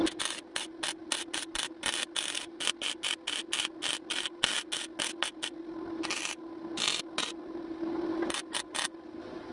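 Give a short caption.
Wire-feed welder stitch-welding a steel rust-repair patch into the sheet metal.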